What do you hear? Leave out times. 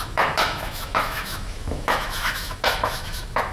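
Chalk writing on a blackboard: faint, irregular taps and short scraping strokes as letters are formed.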